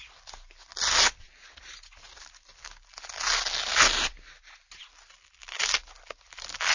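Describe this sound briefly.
Round hook-and-loop (Velcro) patches being peeled one after another off a Velcro-covered board.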